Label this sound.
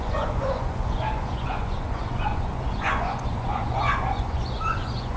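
animal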